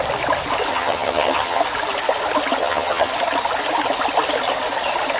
中路坑溪, 埔里鎮桃米里 - Stream
Streams and birdsong, The sound of water streams
Zoom H2n MS+XY
Nantou County, Taiwan